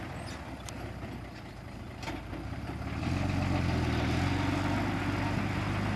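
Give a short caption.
Heavy diesel engine of an earthmoving machine running and revving up and down under load, its pitch rising and falling repeatedly.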